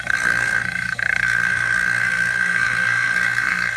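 Electric vacuum pump running with a steady high whistle and a low, evenly pulsing hum, its extraction hose drawing air as the transmission fluid runs out at the bottom of the pan.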